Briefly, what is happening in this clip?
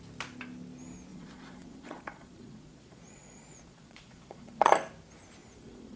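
A wrench and hands working a fitting on a Subaru WRX STI power steering rack's metal housing: several light metal clicks and clinks.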